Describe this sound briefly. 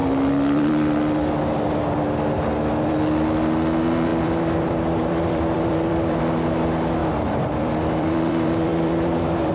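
2019 KTM 450 four-stroke dirt bike engine running under way at a steady pace, its pitch dipping briefly and picking back up several times as the rider works the throttle and gears.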